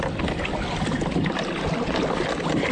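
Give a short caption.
Kayak paddle blades dipping and splashing through calm sea water as the kayak is paddled, with wind on the microphone.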